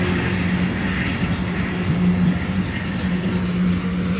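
Freight train of open-top hopper cars rolling past at a level crossing, heard from inside a car: a steady rumble of wheels on rail with a steady low hum underneath.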